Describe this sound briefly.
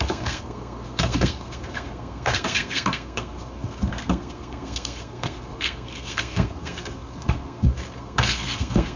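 Two kittens play-fighting in and around a cardboard box: irregular scratching, tapping and rustling of claws and paws on cardboard, cloth and a wood floor.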